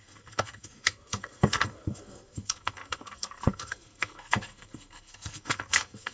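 Irregular plastic clicks and knocks as a chainsaw's plastic cover is pushed and seated back into place over the carburettor by hand.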